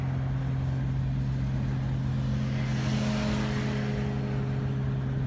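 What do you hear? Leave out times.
Car engines running at steady freeway cruising speed with road and wind noise.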